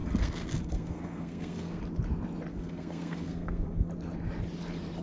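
Shimano Curado DC baitcasting reel being cranked to retrieve a lure, under wind buffeting the microphone and a steady low hum.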